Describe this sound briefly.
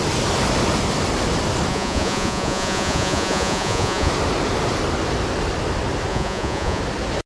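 Rough surf breaking and washing over shore rocks, with wind buffeting the microphone: a steady, loud rush of noise.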